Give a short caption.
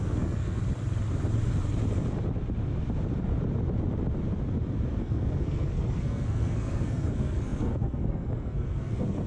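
KTM Duke 390's single-cylinder engine running steadily while the bike is ridden, heard from on the bike, with wind and road noise on the microphone.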